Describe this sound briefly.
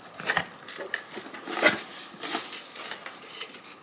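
A white cardboard mailer box being handled and opened, with a string of short rustles, taps and light clicks.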